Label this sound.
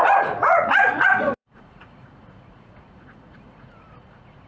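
dog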